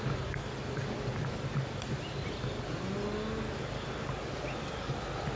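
Hen crouched in a dirt hole giving soft, low clucking calls, some gliding up and down, with a few small clicks, over a faint steady high hum.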